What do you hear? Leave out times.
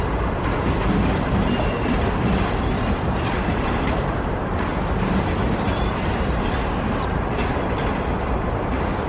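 Chinese railway passenger coaches, red 25G cars ending with a 25T car, rolling past, their wheels clicking steadily over the rail joints.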